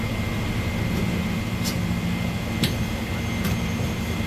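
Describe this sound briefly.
Knocks on a plastic cutting board as olive flounder fillets and a whole fish are handled during filleting.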